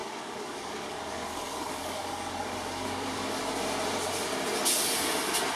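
Delivery lorry's engine as it drives in and draws to a stop, a low rumble that grows louder, with a short air-brake hiss about four and a half seconds in.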